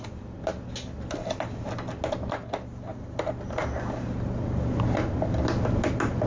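Torx screwdriver backing a long screw out of a plastic computer case: irregular small clicks and ticks as the driver and screw turn. A low hum grows louder through it.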